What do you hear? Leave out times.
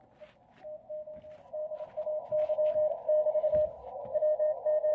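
Shortwave transceiver receiving Morse code (CW) on the 20-metre band through its narrow CW filter: on-off beeping over a hiss of band noise. After a few clicks.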